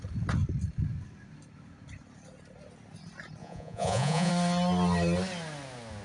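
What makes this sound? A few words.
chainsaw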